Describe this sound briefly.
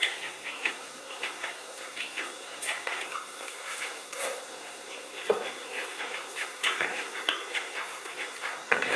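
Close-up eating sounds: wooden chopsticks clicking and scraping on a ceramic plate as side dishes and rice are picked up, with soft chewing between. The clicks are small and scattered.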